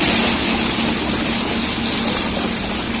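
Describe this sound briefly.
Sea waves washing and splashing against a rocky shore.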